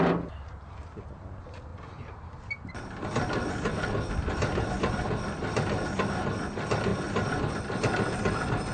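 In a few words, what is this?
car engine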